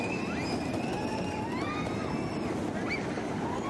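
Spinning amusement-park car ride running: a steady, loud rumbling noise with thin high squeals sliding up and down over it.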